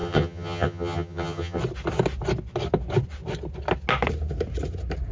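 Screwdriver with a T20 Torx bit unscrewing a screw from a plastic car trim panel: a run of small clicks and scraping as the screw turns out. A sharper click comes about four seconds in.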